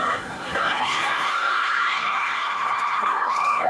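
Riders screaming together on a spinning amusement-park tower ride. A chorus of many high voices is held from about a second in until just before the end.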